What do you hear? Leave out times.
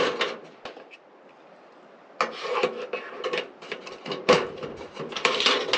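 Irregular knocks, clatters and rubbing from hands-on gutter installation work, with parts and tools being handled, coming in several bursts with short pauses.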